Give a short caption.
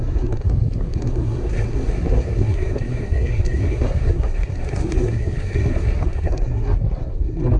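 Mountain bike ridden at speed.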